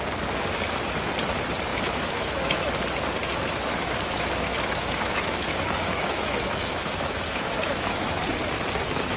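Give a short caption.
Steady rain falling on wet, muddy ground, with scattered sharp ticks of single drops.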